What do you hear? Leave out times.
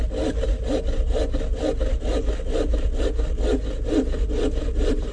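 Bow saw cutting through a green cherry-wood branch.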